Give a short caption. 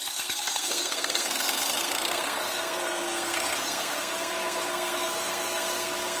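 Diesel engine of a walk-behind concrete floor saw starting.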